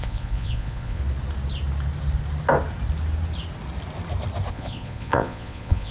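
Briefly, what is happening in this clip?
Chef's knife and zucchini knocking on a thick wooden cutting board as the zucchini ends are trimmed off.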